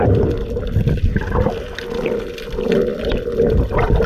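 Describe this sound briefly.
Muffled underwater sound picked up through a camera housing: a low water rush with bubbling and a faint steady hum, broken by many short knocks and clatters.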